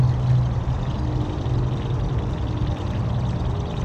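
A buzz bait being retrieved on a baitcasting reel: steady gurgling and churning water, with a low hum from the cranked reel that fades about one and a half seconds in.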